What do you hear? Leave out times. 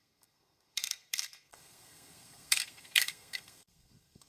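Glass marbles rolling down a wavy clear plastic-tube track on a board.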